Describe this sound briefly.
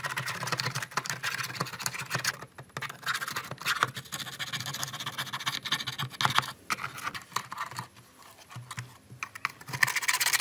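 A thin metal pick scraping and picking caked dried mud off a plastic desk telephone: a dense run of small scratches and ticks.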